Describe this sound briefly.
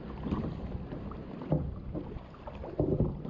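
Plastic sit-on-top kayak being paddled: uneven splashes and knocks of the paddle strokes, with wind on the microphone.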